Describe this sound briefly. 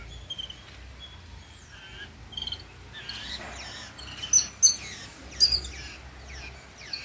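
Babblers and a Jacobin cuckoo fledgling calling: rapid, repeated short chirps, many falling quickly in pitch.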